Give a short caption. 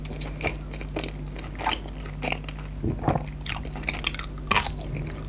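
Close-miked chewing and biting of crunchy food.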